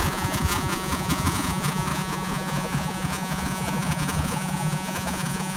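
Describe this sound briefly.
A tracked rice combine harvester with a Hino 195 turbo diesel engine runs steadily under load while cutting and threshing rice.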